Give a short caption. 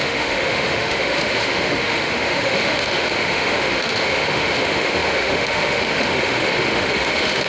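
Motorcycle riding at speed, heard from a camera mounted on the bike.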